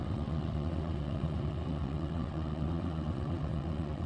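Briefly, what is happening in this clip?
Maxxi Bimo 102L rice combine harvester's engine running steadily under load as it harvests.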